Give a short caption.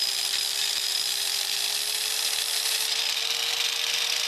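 Drill Master 4-1/2 in. angle grinder running steadily against the go-kart's metal frame, grinding a spot clean to bare metal ready for welding. It makes a steady motor whine that wavers slightly in pitch, with a harsh grinding hiss over it.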